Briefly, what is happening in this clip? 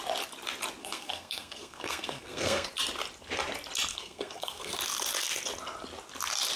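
Two people biting and chewing meat close to the microphone: irregular wet mouth smacks and clicks.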